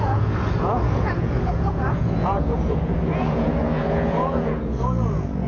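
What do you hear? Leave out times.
Street traffic: motor vehicle engines running close by on the road, a steady low rumble.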